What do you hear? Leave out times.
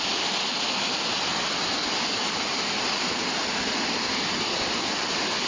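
Steady, even rush of tumbling water.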